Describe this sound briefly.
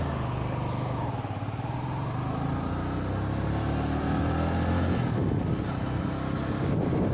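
Bajaj Boxer BM 125 X's single-cylinder four-stroke engine running under way, its note rising and falling with the throttle.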